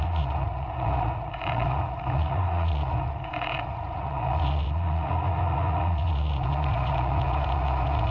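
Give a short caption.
Mallock Mk8B racing car engine running hard.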